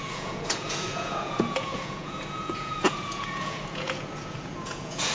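Metal engine parts clinking a few sharp times as they are handled during hand assembly, over a steady workshop hum, with a short hiss about five seconds in.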